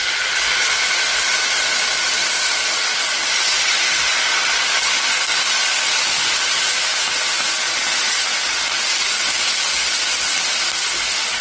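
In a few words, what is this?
frying food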